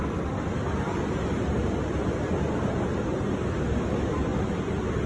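Steady rush of splashing, churning water in an open aquarium tank.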